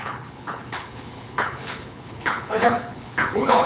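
Table tennis rally: the celluloid ball clicking sharply off the paddles and the table in a quick back-and-forth series of strikes.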